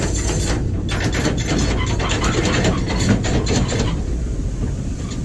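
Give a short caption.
Passenger train coaches rolling past at close range.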